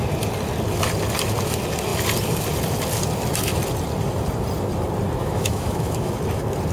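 Moving ice sheet crackling and grinding against a steel sheet-pile dock wall: irregular sharp cracks and clicks over a low, steady rumble.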